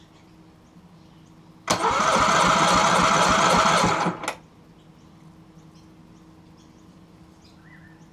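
Yamaha 50 HP four-stroke outboard's electric starter motor cranking the engine over with the spark plugs out, for a compression test with the throttle wide open. It cranks in one burst of about two and a half seconds with an even pulsing, stops abruptly, then gives one short blip just after.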